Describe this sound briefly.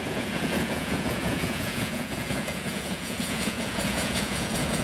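Freight train's open gondola wagons rolling past close by, wheels running on the rails.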